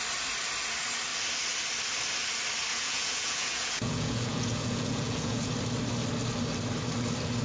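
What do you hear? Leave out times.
Spicy marinated meat and onions sizzling loudly as they stir-fry in a hot wok.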